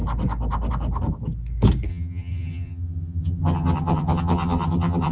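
A coin scratching the scratch-off coating from a National Lottery Luxury Lines scratchcard in quick, rapid strokes, with a sharp click about one and a half seconds in and a brief lull just after it.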